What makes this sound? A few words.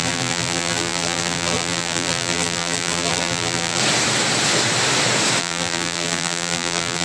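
rain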